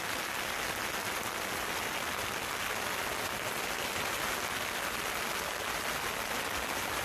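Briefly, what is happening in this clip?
Steady rain falling on garden leaves, grass and wet paving, a dense hiss of countless droplets.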